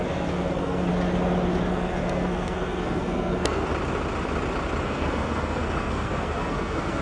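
Idling vehicle engines with outdoor street noise. A steady low engine hum stops suddenly with a click about three and a half seconds in, leaving an even hiss of traffic noise.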